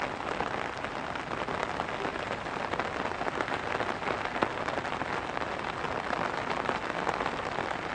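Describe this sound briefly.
Heavy pouring rain: a steady, even hiss of a dense patter of drops that holds without a break.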